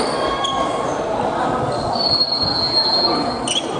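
Sneakers squeaking on a wooden gym floor during badminton rallies, short squeaks early and one long squeal of about a second and a half in the middle, over the general chatter of a busy sports hall.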